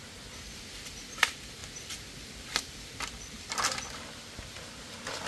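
Scattered, irregular sharp clicks and knocks over a steady hiss, with a small cluster of them about three and a half seconds in.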